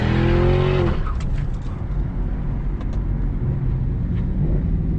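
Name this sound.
car engine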